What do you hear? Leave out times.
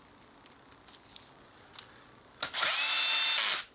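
Cordless drill-driver backing out two screws from the drum unit's end cap.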